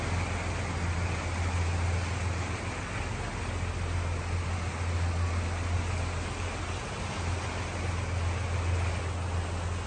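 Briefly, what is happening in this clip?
Motorboat engine droning steadily under a constant rush of wind and water as the boat runs along.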